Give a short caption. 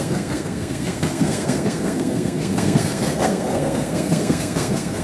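Freight train of covered hopper wagons loaded with lime rolling past, wheels clicking and clattering over the rail joints under a steady rumble.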